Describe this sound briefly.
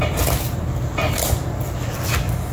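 Blue glitter slime made from Elmer's glue being kneaded and pressed by hand in a bowl: scattered sticky clicks and squishes.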